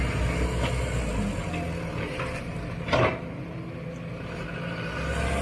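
Diesel engines of a loaded Mitsubishi Canter dump truck and a Sumitomo excavator running as the bogged truck is worked out of soft soil. A short loud knock comes about three seconds in. Near the end the deep engine note swells as the truck pulls out.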